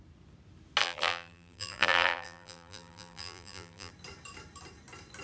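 Wire whisk beating a liquid marinade in a ceramic bowl, its wires clicking quickly and unevenly against the bowl. Two louder knocks of a small glass dish come before it, about a half and one and a half seconds in.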